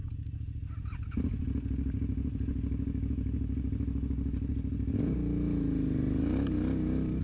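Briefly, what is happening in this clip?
KTM 1190 Adventure R's V-twin engine running under load in deep sand, heard from on the bike.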